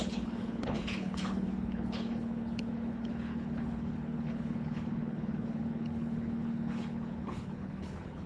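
A motor vehicle's engine running with a steady low hum, with scattered light clicks and rattles over it; the hum eases a little near the end.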